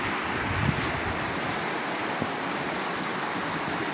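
Steady rushing of a river running fast over rocks in white-water rapids.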